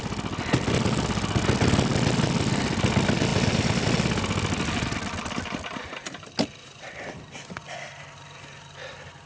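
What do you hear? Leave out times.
Go-kart's Tecumseh HM100 10 hp single-cylinder engine with a homemade pipe muffler running loud, its pitch rising and falling repeatedly as it revs.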